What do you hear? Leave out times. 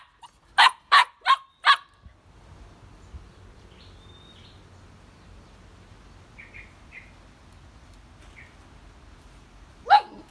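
Husky puppies barking in short, sharp, high barks.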